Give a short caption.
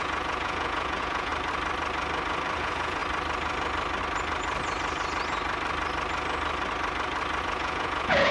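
A tractor engine runs steadily.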